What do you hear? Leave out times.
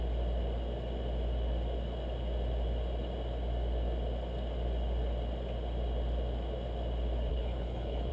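Hands working a thin steel oil-ring rail onto a Yamaha XS650 piston.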